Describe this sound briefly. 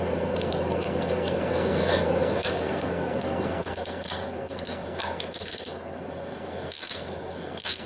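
Metal clicking as a long-shafted driver turns the pivot bolt of a Lambretta TV175 handlebar lever.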